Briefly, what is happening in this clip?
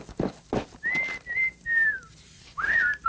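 A person whistling a tune: a single line of short notes stepping up and down.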